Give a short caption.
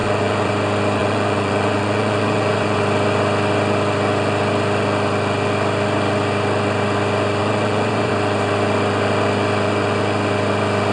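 Briggs & Stratton Quantum single-cylinder four-stroke engine on a Craftsman Gold push mower running steadily after a tune-up.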